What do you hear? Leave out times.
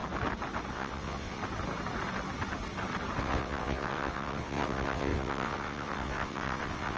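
Steady rushing wind noise buffeting the microphone of a moving bike, with a low rumble underneath.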